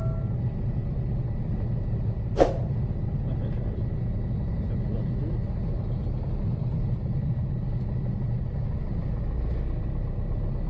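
Piper Cherokee 140's four-cylinder Lycoming O-320 running steadily at low taxi power, heard as a low drone from inside the cockpit. One sharp click about two and a half seconds in.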